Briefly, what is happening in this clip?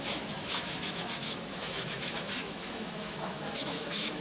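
A small sponge rubbing and dabbing over a carved, painted wooden box.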